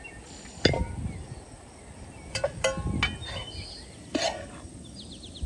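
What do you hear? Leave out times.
Metal and enamel cookware being handled.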